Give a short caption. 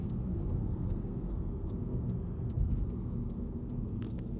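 Steady rumble of a car on the move, heard from inside the cabin: engine and tyre noise at road speed.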